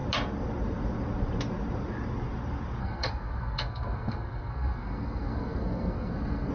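Control knob of a Camp Chef butane single-burner stove being turned to adjust the lit burner's flame, clicking as it goes: one sharp click about half a second in, then four fainter clicks, over a steady low background noise.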